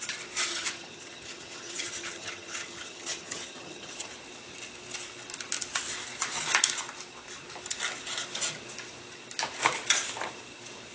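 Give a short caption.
Thin wooden kit parts being handled and slid into place by hand: irregular light clicks, taps and scrapes of wood on wood.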